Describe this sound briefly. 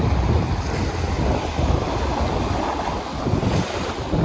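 Small surf breaking and washing up a sandy beach.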